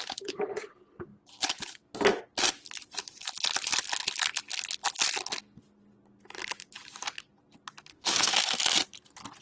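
Foil wrapper of a trading-card pack being torn open and crinkled by hand, in a run of crackling rustles with short pauses between them; the loudest crinkle comes near the end.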